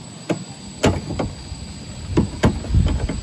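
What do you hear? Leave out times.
Several sharp plastic clicks and knocks as a car's side marker lamp and its wiring are handled and worked loose.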